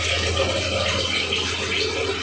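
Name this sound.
hum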